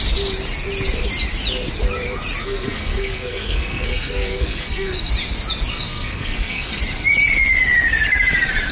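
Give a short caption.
Birdsong.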